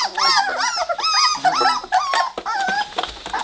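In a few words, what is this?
puppy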